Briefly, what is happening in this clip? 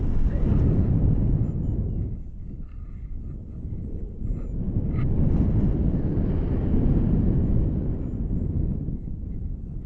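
Wind rushing over the camera microphone in gliding flight: a steady low rumble.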